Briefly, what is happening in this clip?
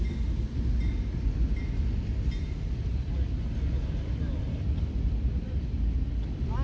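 A freight train's flatcars carrying containers rolling past close by: a loud, steady low rumble with wheel clatter on the rails.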